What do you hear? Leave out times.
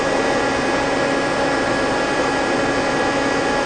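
Steady mechanical hum over a hiss, with several constant tones and no change in level, from machinery or ventilation running in a machine shop.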